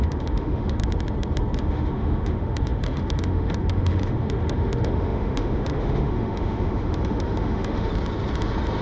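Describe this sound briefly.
Car driving at highway speed, heard from inside the cabin: steady engine and tyre noise.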